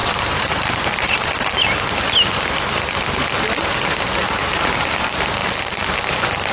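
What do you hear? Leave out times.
Steady rain pattering on a nearby surface, a dense crackle of individual drops.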